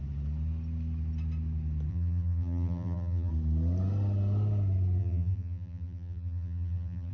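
Off-road vehicle engines running as a convoy pulls out. A steady engine note runs throughout. For about three seconds in the middle, one engine revs louder, its pitch rising and falling, then it eases back to the quieter steady running.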